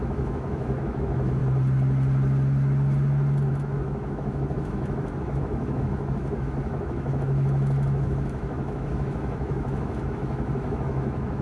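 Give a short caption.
Car cabin noise while driving at motorway speed: a steady low drone of tyres and engine with road rush.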